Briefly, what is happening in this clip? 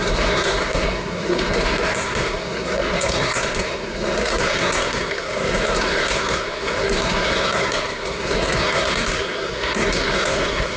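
Electric hand mixer running with spiral dough hooks, kneading a stiff dough in a stainless steel bowl.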